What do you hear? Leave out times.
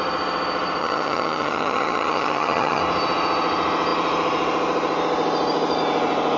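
Radio-controlled model vehicle running: a steady whir of motor and gears that slowly grows louder.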